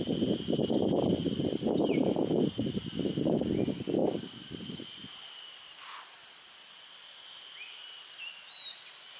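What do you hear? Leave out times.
Insects droning steadily in several high, unchanging tones, with scattered short bird chirps.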